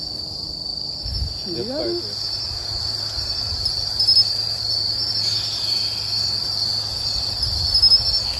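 Insects trilling in a steady, high-pitched, unbroken chorus in evening grass, with a low rumble underneath. A voice is heard briefly about one and a half seconds in.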